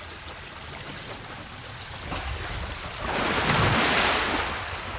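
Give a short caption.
An African elephant splashing and sloshing in a muddy wallow: quiet slopping of mud and water.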